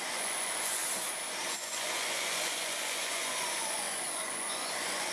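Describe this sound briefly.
CNC lathe turning a brass workpiece: steady machining noise of the spindle, cutting tool and coolant spray, with a hissing wash and a few steady high tones.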